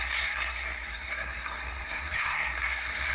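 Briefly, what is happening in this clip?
Ice hockey game in an indoor rink: a steady hiss of skate blades scraping and carving the ice, broken by sharp clacks and thuds of sticks and puck.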